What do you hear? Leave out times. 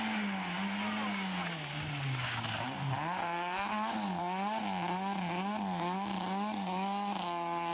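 Peugeot 106 rally car's engine.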